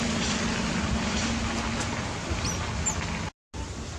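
Steady noisy outdoor background with a low hum through the first half and a couple of short high chirps about three seconds in; the sound cuts out for a moment near the end.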